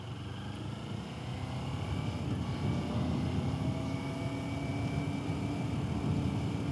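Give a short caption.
Sport motorcycle engine heard from the rider's helmet, with wind rush.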